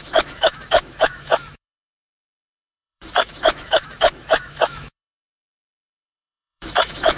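Kangaroo calling in short, rapid repeated calls, about three a second, in three bouts of about six calls each with a second or more of silence between them.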